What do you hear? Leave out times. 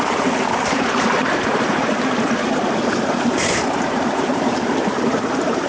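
Steady rush of running water, as from a nearby stream.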